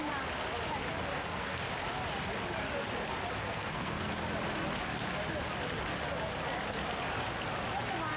Ln., Dayong St., Zhonghe Dist., New Taipei City - Flow sound
Flow sound, Next to the park and the traditional market
Sony Hi-MD MZ-RH1 +Sony ECM-MS907